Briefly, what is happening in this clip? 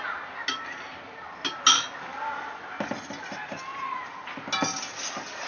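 A wire balloon whisk knocks and clinks against a stainless steel mixing bowl a few times.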